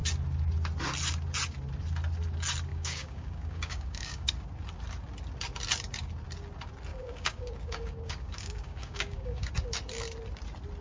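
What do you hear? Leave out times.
Hand ratchet and socket clicking and scraping in irregular short bursts, with metal clinks, as the nuts holding a Honda B18C engine's valve cover are loosened and taken off.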